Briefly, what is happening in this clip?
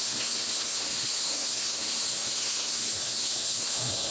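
Garden hose spray nozzle jetting water onto a gas grill's lid, a steady hiss of spray with water splashing and running off the grill.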